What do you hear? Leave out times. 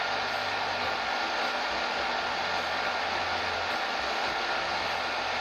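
Steady, loud rushing noise that holds an even level throughout, with a faint high tone running through it.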